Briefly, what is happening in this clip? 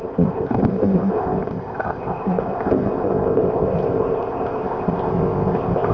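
Muffled underwater sound picked up by a waterproof compact camera held under water: a steady low hum and wash of water.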